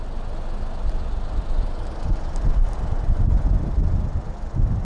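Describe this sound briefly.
Wind buffeting the microphone.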